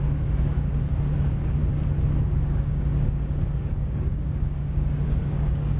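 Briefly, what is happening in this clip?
Steady low drone of a ship's engines, with a constant hum and wind rumbling on the microphone.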